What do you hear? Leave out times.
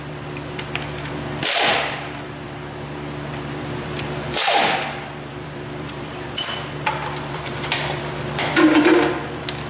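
Pneumatic ratchet spinning bolts loose in short bursts, a dozen or so, over a steady low hum.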